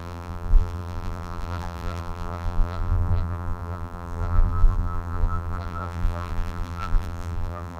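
Canada geese honking, many short faint calls overlapping, over a steady low rumble.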